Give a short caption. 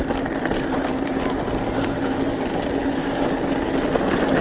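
Mountain bike riding over a rough dirt trail.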